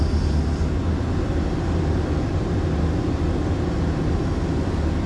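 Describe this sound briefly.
Excavator diesel engine running steadily with a low drone, heard from on board the machine.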